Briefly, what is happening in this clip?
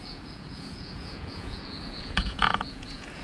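Insects chirping in a steady, pulsing high trill that runs on without a break.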